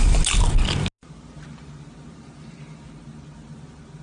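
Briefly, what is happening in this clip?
Loud, crackly close-up crunching and chewing of food held right against a microphone.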